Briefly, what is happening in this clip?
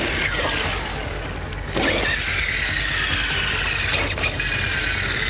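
Traxxas X-Maxx RC monster truck's electric motor and geared drivetrain whining, the pitch rising and falling as it speeds up and slows down.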